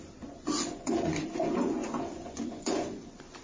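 Water poured from a steel vessel into an aluminium cooking pot, with metal utensils clinking against the pot: about five sharp, ringing clinks, the loudest about two and a half seconds in. A steel ladle is stirring the vegetables in the pot.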